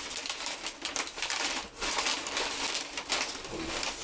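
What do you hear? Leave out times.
Brown kraft packing paper rustling and crinkling as it is handled and bunched up in a cardboard shipping box, a dense run of crackles.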